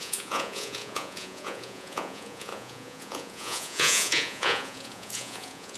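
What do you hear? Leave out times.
Scissors snipping through a paper sewing pattern in short, irregular cuts.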